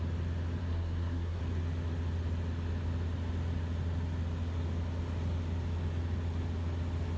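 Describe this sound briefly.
Cessna 150's Continental O-200 four-cylinder engine and propeller droning steadily in cruise flight, heard inside the cabin as a constant deep hum under an even hiss.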